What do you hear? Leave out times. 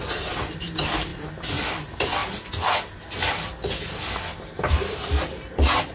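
Wooden spatula stirring and scraping raw rice around a skillet in repeated strokes. The rice is being toasted in oil and salt before the water is added.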